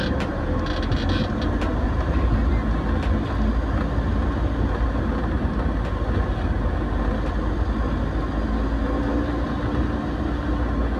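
Steady riding noise from a moving motorcycle: the engine running under wind rushing over the microphone. There is a short sharp knock near the end.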